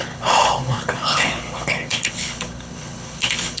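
Soft computer keyboard key clicks: one about halfway through and a quick cluster of clicks near the end, as keys are pressed to skip the playing video back. A soft breath and a quietly spoken 'okay' come in between.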